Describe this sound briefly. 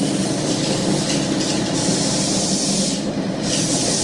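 Prototype magnet-coupled flywheel machine, driven by a small electric motor, running with a steady mechanical hum from its spinning flywheel and rotor.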